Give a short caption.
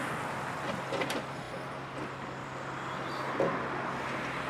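A log truck's loader crane working logs onto the trailer. The truck's diesel engine runs steadily while the crane's hydraulics swell and ease with each boom movement.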